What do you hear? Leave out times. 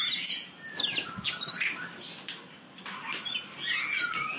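Oriental magpie-robin singing: bursts of varied whistled notes and chirps that slide up and down in pitch, with short pauses between phrases.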